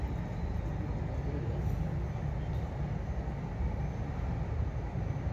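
Steady, loud rushing rumble of an indoor waterfall, with no breaks and the deep end strongest.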